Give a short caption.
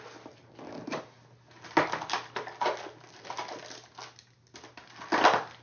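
Cardboard trading-card hobby box being opened and its foil-wrapped packs lifted out and set down by hand: an irregular run of rustles, scrapes and light knocks over a low steady hum.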